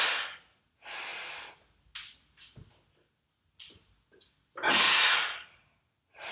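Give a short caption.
A man breathing hard through barbell back squats.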